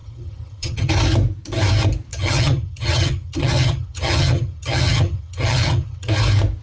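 Round file rasping across a chainsaw chain's cutter tooth to sharpen it, in about a dozen even strokes at nearly two a second, starting about a second in.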